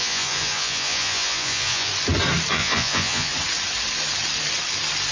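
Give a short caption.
Oil sizzling steadily around a whole pre-boiled chicken shallow-frying in a pan.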